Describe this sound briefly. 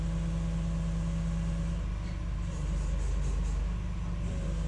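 A vehicle engine running steadily.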